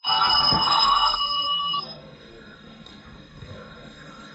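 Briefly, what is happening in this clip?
Telephone ringing: two bell-like rings of several steady high tones together.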